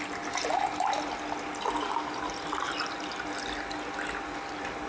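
Water poured from a plastic bottle into a drinking glass, splashing and trickling unevenly for about two and a half seconds before it stops.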